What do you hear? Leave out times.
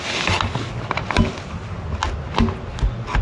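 A small screwdriver undoing the terminal screws on an LED downlight driver's terminal block: a series of irregular sharp clicks and light scrapes.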